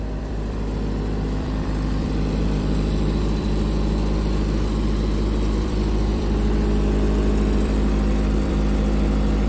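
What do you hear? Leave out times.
Doosan 30 kVA diesel generator engine running steadily during a load bank test.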